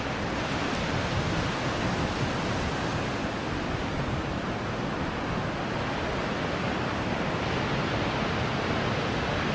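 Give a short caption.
Large 7–9 ft ocean surf breaking, a continuous even wash of wave noise with no distinct single crashes.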